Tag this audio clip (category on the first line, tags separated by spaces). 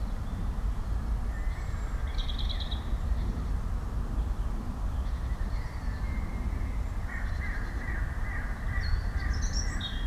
Soundscapes > Nature
field-recording phenological-recording meadow natural-soundscape raspberry-pi nature soundscape alice-holt-forest